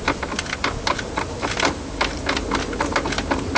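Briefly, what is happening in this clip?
Many small, quick clicks and ticks of a Phillips screwdriver and hands working the screws of a car's rear door trim panel.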